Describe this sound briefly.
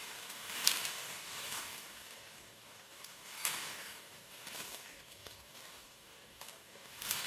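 Leafy vines and branches rustling and snapping as they are pulled down and torn by hand, in a series of separate bursts with a few sharp cracks.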